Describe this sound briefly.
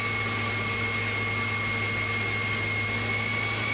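Fire engine's engine and fire pump running steadily under load, pumping water out of the tank through a 2¼-inch hose line at about 233 gallons per minute. There is a constant low hum with a steady high whine over it.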